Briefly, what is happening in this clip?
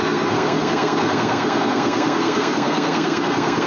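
Engine of the sawmill machinery running steadily at idle.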